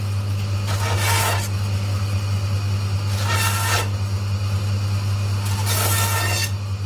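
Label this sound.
bandsaw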